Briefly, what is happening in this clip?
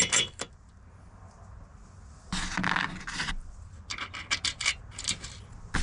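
Small metal clicks, clinks and scrapes of a bolt, nut and aluminium Z mounting bracket being handled and fitted by hand against a solar panel's aluminium frame.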